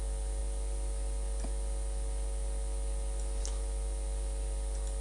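Steady low electrical hum of the recording setup, with two faint computer mouse clicks, one about one and a half seconds in and one near four seconds.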